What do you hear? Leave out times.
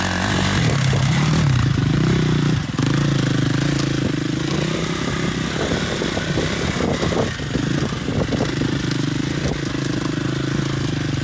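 Sport quad ATV engine running near idle.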